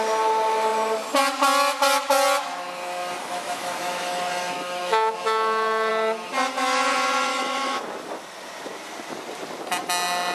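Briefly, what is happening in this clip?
Truck air horns blowing, several tones sounding together as chords.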